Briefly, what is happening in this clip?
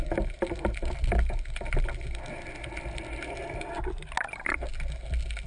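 Sea water sloshing and gurgling around an underwater camera housing just below the surface, with uneven low rumbles and scattered knocks and clicks from the housing being moved and handled.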